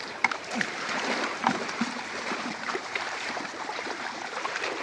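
Shallow seawater washing and splashing under bare feet, a steady wash with a few sharp knocks.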